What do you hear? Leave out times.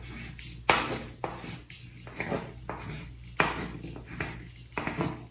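Pen drawing hearts on paper clipped to a clipboard.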